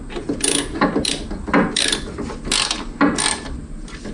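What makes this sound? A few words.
ratchet wrench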